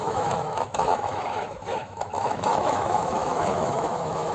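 Plastic toy dump truck pushed by hand across a hard floor, its plastic wheels rolling and scraping in a steady grinding rumble that briefly drops out about a second in and again around two seconds in.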